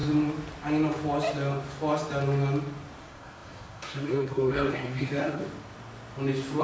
VHS, Hamm, Germany - Nelli's welcome speech...
These recordings were made during the "Empowerment Day" of Yes-Afrika e.V. in Hamm, Germany.